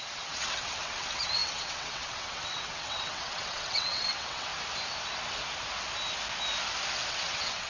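Outdoor ambience: a steady even hiss with several short, high bird chirps scattered through it.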